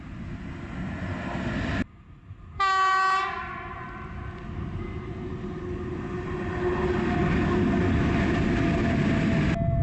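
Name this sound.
train horn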